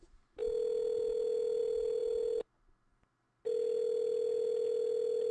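Telephone ringback tone, the ringing heard by the caller while a call rings out: two long steady rings of about two seconds each, a second apart.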